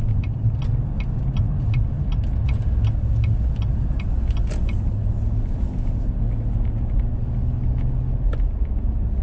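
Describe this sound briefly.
Car cabin: the turn-signal indicator ticking steadily over the low rumble of the engine and tyres.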